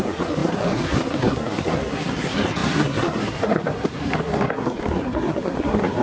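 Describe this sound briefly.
Steady, loud wind buffeting the microphone, rising and falling in gusts, with ocean waves washing beneath it.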